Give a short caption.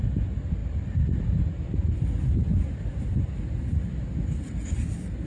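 Wind buffeting the microphone, an uneven low rumble.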